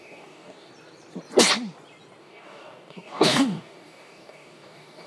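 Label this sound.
voice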